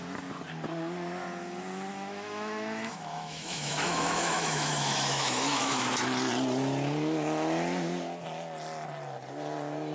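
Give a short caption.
Rally cars driven hard, one after another: engines climbing and dropping in pitch again and again through the gears, with some tyre squeal.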